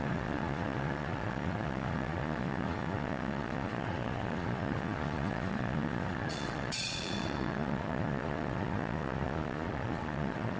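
Steady drone of running air-conditioning chiller plant machinery, with one short sharp knock a little past halfway.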